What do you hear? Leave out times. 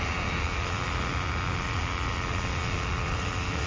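Motorcycle cruising at highway speed, wind rushing loudly over the microphone with the engine running underneath.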